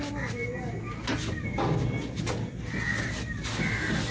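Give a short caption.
Handling noise from a Pulsar motorcycle being manhandled up onto a boat: a few separate knocks and clatters.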